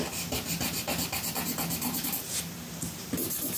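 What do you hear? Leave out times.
Coloured pencil shading on paper in rapid back-and-forth strokes, a faint steady scratching.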